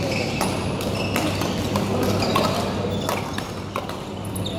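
Badminton rally: rackets cracking against the shuttlecock several times, mixed with short squeaks of court shoes on the hall floor, over a steady low hum of a large hall.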